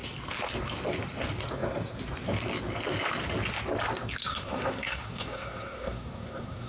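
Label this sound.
chewing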